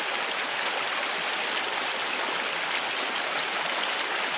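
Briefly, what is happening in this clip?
Shallow rocky mountain stream rushing over stones.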